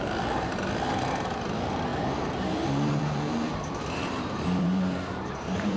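Small engine of a vintage two-stroke scooter running at low speed, its pitch stepping up and down as the throttle is opened and eased in short blips.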